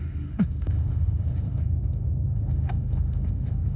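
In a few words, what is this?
duck call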